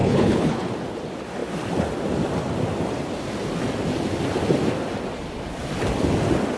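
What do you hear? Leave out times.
Ocean surf: waves washing in, rising and falling several times, with wind rumbling on the microphone.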